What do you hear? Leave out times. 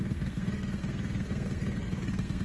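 Lifan 125 single-cylinder four-stroke engine in a Honda CT70 minibike idling steadily.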